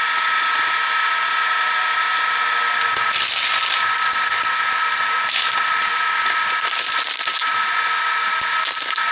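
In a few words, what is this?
food preparation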